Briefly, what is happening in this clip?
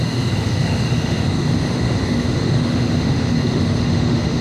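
Steady low ambient rumble with faint, high, thin trilling tones held over it.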